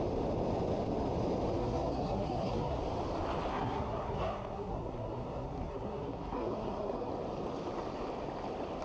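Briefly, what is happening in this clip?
Surf breaking and washing over a shallow reef flat: a steady rush of water.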